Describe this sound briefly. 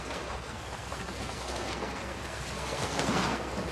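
Ocean surf: waves breaking and washing up a beach over a steady low rumble, swelling in several louder surges.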